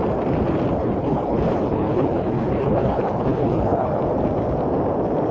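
A car driving at low speed: a steady rumble of engine and road noise heard from inside the cabin.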